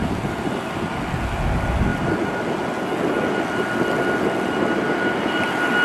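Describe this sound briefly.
Boeing 737 airliner's jet engines at climb power just after takeoff: a steady rumble with a high, steady fan whine, growing louder as the plane climbs toward overhead.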